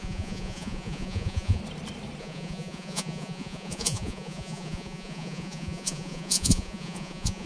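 Handling noise: small clicks and clinks as hands work loose wires and a clamp meter around copper refrigerator tubing, over a steady low hum.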